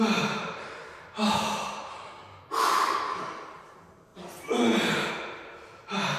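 A man breathing out hard through effort, about five heavy, partly voiced exhales, one roughly every second and a quarter, each with a rep of lifting a pair of dumbbells from the floor to overhead.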